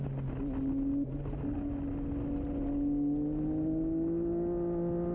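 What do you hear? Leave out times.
Onboard sound of a Triumph Daytona 675R's inline three-cylinder engine at speed on track.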